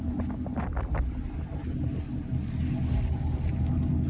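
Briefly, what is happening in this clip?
Low rumble of a fishing boat underway.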